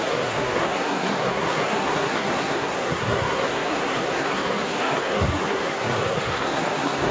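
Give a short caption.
Steady rush of muddy stream water pouring out of a concrete culvert pipe and churning into the pool below.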